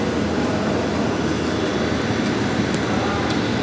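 Steady background hum and noise, as of air conditioning in a dining room, with faint indistinct voices underneath.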